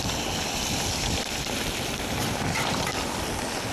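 Wind buffeting the microphone of a bike-mounted action camera, over the steady rumble of mountain bike tyres rolling on a rough gravel track, with scattered sharp clicks and rattles.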